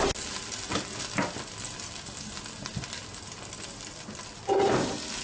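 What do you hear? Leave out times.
Hot olive oil sizzling steadily in the bottom of a large stainless steel stockpot, with a few light scrapes of a utensil against the pot.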